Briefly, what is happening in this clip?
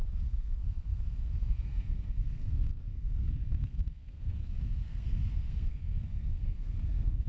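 Storm-force wind of about 50 to 55 knots buffeting the stern-mounted GoPro's microphone as a loud, steady low rumble. Over it is the hiss of breaking seas and water rushing along a sailing yacht's hull, swelling now and then.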